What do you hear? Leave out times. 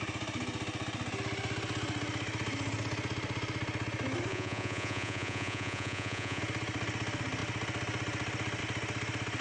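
Race GSR 125 motorcycle engine idling steadily, heard close to its exhaust muffler as a rapid, even putter.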